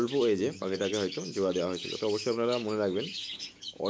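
Pet budgerigars chirping in high, scattered notes behind a man's steady talking.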